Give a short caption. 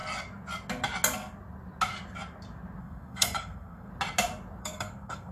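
Metal spoon stirring melted butter and honey in a saucepan, clinking and scraping against the pan in irregular strokes, with a steady low hum underneath.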